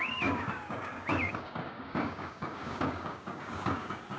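Dappu frame drums beaten in a fast, steady rhythm of sharp strokes, over the hiss of rushing floodwater. Two short rising high calls cut in during the first second and a half.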